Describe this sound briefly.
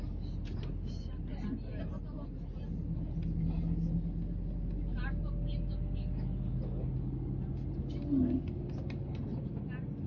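Inside the cabin of a moving MAZ-203 low-floor city bus: a steady engine and road drone with scattered rattles and knocks from the body and fittings.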